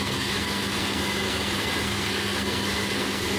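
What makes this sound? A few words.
washing machine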